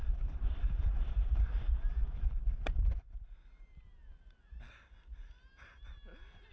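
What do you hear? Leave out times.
Wind rumbling over a body-worn camera's microphone while the wearer sprints.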